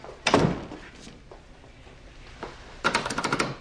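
A heavy thud about half a second in. Near the end comes a quick rattling run of sharp clicks, about ten in under a second.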